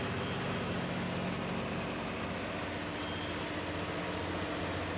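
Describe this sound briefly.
Cummins KTA19-G2 turbocharged inline-six diesel engine of a 400 kW generator set running steadily, a loud low drone with the rush of cooling-fan air.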